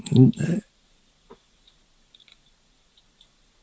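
A brief non-word vocal noise, like a throat-clear, near the start. It is followed by near silence with a few faint clicks while the lecture slide is advanced.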